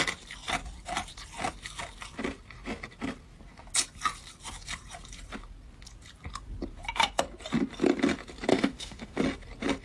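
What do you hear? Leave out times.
Clear ice cubes clinking and scraping against each other and the plastic tub as a hand picks through them, with crunching of hard ice being chewed.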